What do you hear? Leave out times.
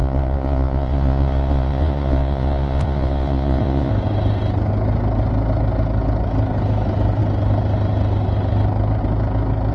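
Vintage JCB backhoe loader's diesel engine idling steadily.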